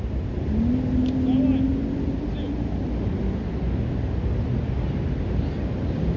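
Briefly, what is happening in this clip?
Indistinct voices of players calling out across the field, heard over a steady low rumble.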